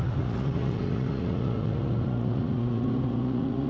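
Turbocharged 2.0-litre four-cylinder engine of an Audi A3 accelerating, heard from inside the cabin, its revs climbing steadily in one gear over a few seconds.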